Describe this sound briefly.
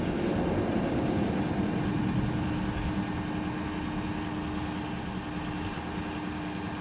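2006 Ford F550 bucket truck's engine running steadily while it drives the ETI aerial lift's hydraulics and the boom is raised.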